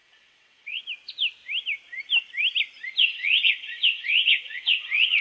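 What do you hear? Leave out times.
Black-faced tanager (sanhaço-de-coleira) singing.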